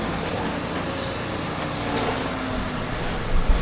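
Payloader engine running steadily at a distance while it spreads straw in a barn pen, heard as a steady machine noise with a low rumble swelling near the end.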